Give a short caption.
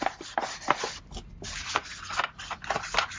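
Cloth rubbing and wiping the bare sandblasted tin box, with uneven scraping strokes and light knocks and clinks of the thin metal tin on the bench.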